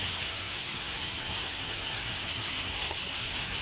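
Steady rushing hiss of flowing creek water, with a low rumble underneath.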